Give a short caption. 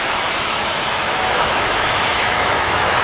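American Airlines Boeing 787-8 Dreamliner's GEnx-1B turbofans at takeoff power during the takeoff roll. The jet noise grows steadily louder as the airliner accelerates toward the microphone, with a high fan whine running through it.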